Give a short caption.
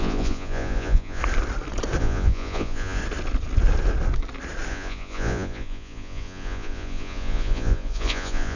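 Canyon Sender downhill mountain bike ridden fast down a rough dirt trail: tyres running over dirt and stones and the bike rattling, with frequent sharp knocks from hits.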